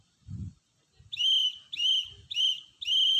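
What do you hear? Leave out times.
Scout whistle blown in Morse code: a series of short and long blasts at one steady high pitch, grouped letter by letter with pauses between the groups.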